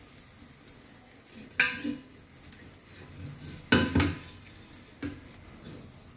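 A copper pot being scrubbed by hand with a white cleaning paste, giving a steady faint rubbing hiss. A few sharp metallic clinks and knocks break through it, the loudest about one and a half and three and a half seconds in.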